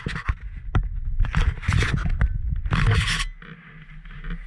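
Loud irregular scraping and rustling close to the microphone with sharp clicks, stopping about three and a half seconds in. A quieter steady low hum of idling snowmobile engines follows.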